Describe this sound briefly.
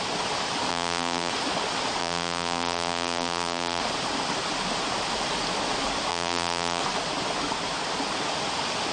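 Waterfall cascading over boulders into a rocky stream: a steady, loud rush of falling and splashing water.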